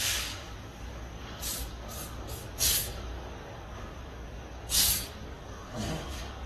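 Aerosol spray paint can giving a series of short hissing bursts, the strongest about two and a half seconds in and about four and a half seconds in.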